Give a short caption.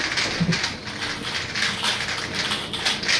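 Indistinct voices talking in a small room, with the fast plastic clicking of 3x3 speed cubes being turned.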